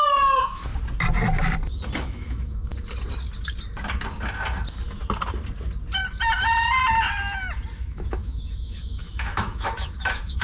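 Rooster crowing twice, once at the start and again, higher-pitched, about two-thirds of the way through. Scattered knocks and clicks come near the end.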